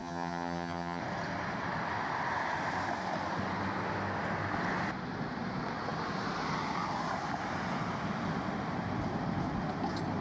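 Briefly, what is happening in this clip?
Budapest trams running past on the rails: first a work car rolls by with a steady rumble.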